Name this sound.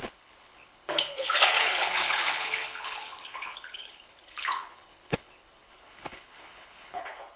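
pouring water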